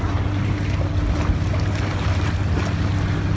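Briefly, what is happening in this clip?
Motorboat engine running with a steady low hum, along with water and wind noise.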